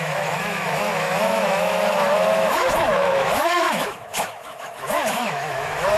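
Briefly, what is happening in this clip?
Electric motors and propellers of a small radio-controlled aircraft heard from its onboard camera.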